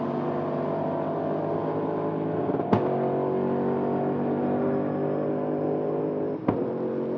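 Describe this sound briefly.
V8 touring race cars, among them a Lexus IS-F and a Mercedes C63 AMG, accelerating away hard, their engine note climbing steadily.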